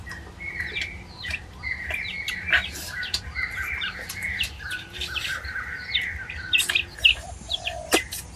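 Small birds chirping over and over in short repeated notes, with scattered sharp clicks and a brief louder noisy burst near the end.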